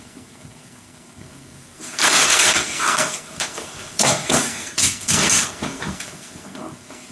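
A person moving about at a desk and sitting down in an office chair. There is rustling about two seconds in, then several sharp knocks and clicks.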